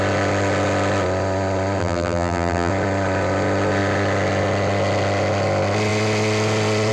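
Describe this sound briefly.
Palmera PA120S petrol thermal fogger's pulse-jet engine starting.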